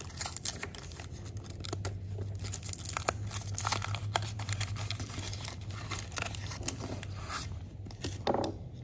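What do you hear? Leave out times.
Thin foil wrapper of a Zaini chocolate egg crinkling and tearing as it is peeled off by hand, with paper rustling and many small crackles.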